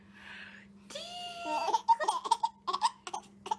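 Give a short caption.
Baby laughing while being tickled.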